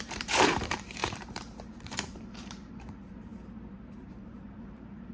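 Trading-card pack wrapper being crinkled and torn open: a quick series of sharp rustles and crackles over the first three seconds, loudest about half a second in, then only faint handling.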